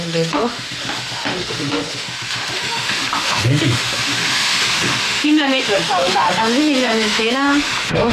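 Pasta and vegetables sizzling as they fry in a pan while being stirred, the utensil clicking and scraping against the pan. A wavering pitched sound runs for a couple of seconds past the middle.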